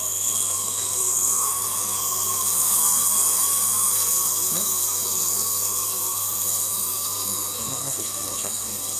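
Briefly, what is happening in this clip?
Dental suction tube in the patient's mouth hissing steadily as it draws air and fluid.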